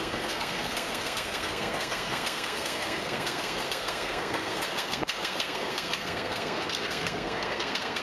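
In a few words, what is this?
subway train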